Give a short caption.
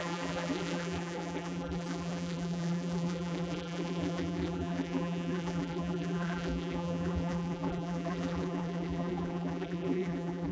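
Steam locomotive and its train of carriages passing close by on the track.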